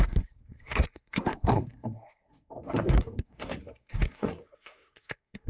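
Irregular knocks, clanks and scrapes as a roll of barbed wire is mounted on a wooden rack, with the iron bar sliding through the roll and the holes in the rack's wooden uprights.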